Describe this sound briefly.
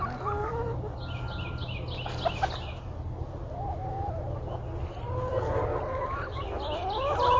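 Chickens clucking and calling.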